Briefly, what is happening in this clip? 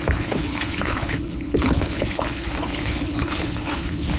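A utensil mixing a big tub of creamy pasta salad: wet stirring sounds with scattered sharp clicks as it knocks the plastic container, over a steady low hum.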